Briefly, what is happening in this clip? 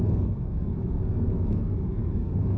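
Steady low rumble of a car driving on the highway: engine and road noise.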